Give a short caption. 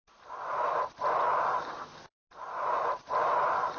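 Recorded lung sounds heard through a stethoscope.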